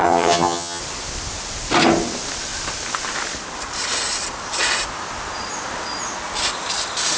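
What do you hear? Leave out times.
A seized car door hinge being worked back and forth, creaking and squealing.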